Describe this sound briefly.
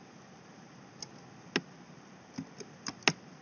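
Computer keyboard keys clicking faintly as a web address is typed, in irregular runs of keystrokes with short pauses between them.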